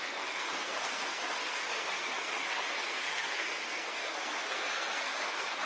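Rocky creek rushing over stones: a steady, even rush of water.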